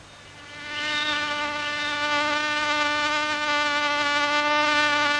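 A steady buzzing drone held at one unchanging pitch, rich in overtones. It comes in about half a second in and cuts off abruptly at the end.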